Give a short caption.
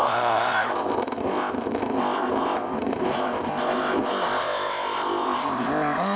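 35cc MLD two-stroke petrol engine and 20x8 propeller of a radio-controlled Slick 540 aerobatic plane in flight.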